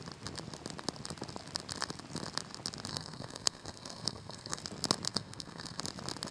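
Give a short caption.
Small wood fire crackling under a kettle, with frequent irregular pops and clicks over a steady soft hiss.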